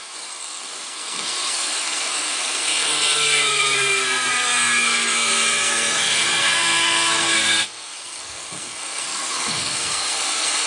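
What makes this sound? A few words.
angle grinder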